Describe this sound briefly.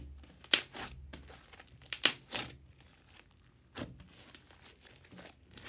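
Hands kneading, squeezing and stretching a large glossy slime, making irregular sticky pops, crackles and tearing sounds as it is folded and pulled apart.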